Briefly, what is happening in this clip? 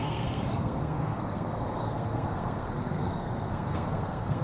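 Woodland outdoor ambience: a steady low rumble with a few faint, short bird chirps.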